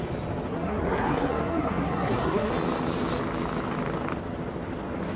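Helicopter hovering low, its rotor and engine running steadily.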